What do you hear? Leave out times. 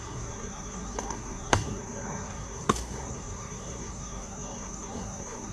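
Glock 78 field knife chopping through brush and branches, used as a machete.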